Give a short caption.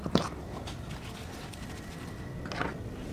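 Scattered light clicks and taps of a plastic windshield chip repair tool being handled on the glass as its injector is unscrewed and lifted off the suction-cup bridge.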